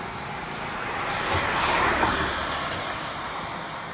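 A road vehicle passing by. Its engine and tyre noise swells to a peak about two seconds in, then fades away.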